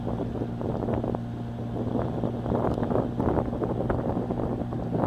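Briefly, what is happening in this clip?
Small motorboat's engine running with a steady drone.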